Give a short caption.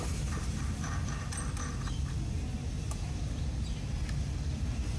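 Steady low rumble, with a few faint sharp clicks of nuts, bolts and a steel spanner being handled on a PVC flanged pipe fitting.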